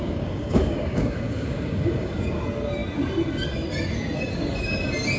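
A JR West 223 series electric train rolling slowly into the platform with a steady rumble from its wheels. There are two sharp clicks about half a second in. From about halfway through, several high squeals come in and grow as it brakes to a stop.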